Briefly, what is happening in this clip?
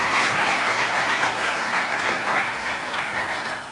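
Audience applauding, many hands clapping at once.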